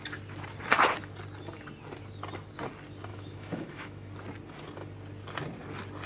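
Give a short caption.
Steel garden hoe scraping and chopping through soil and weeds, a run of short scrapes and clinks.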